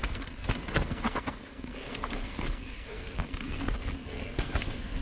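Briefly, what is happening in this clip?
Mountain bike riding fast down a rough downhill trail: a constant clatter and rattle of tyres, chain and frame over rocks and roots, with wind rumbling on the microphone.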